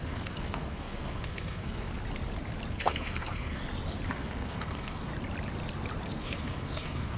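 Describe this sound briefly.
Small forest stream running and trickling over snags close by, a steady rush of water. Small birds chirp now and then over it.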